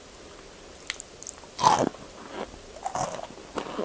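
A person biting into a chunk of cornstarch with a loud crunch a little under two seconds in, then chewing it with a few softer crunches.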